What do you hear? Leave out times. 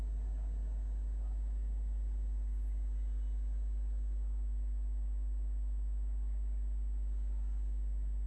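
Steady low rumble of urban street traffic at night, even throughout, with a constant low hum over it.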